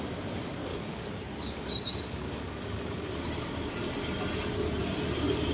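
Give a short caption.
Steady rain falling on a flooded street, with motor vehicles passing on the wet road now and then.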